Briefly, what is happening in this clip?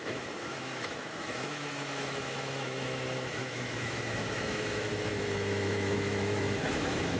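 Sport bike engine heard from the rider's seat, pulling hard through the gears.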